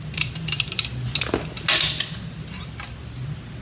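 Plastic clothes hangers clicking and scraping on a metal clothes rail as garments are hung up and taken down, with light ticks throughout and two louder clacks about two seconds in and just before three seconds.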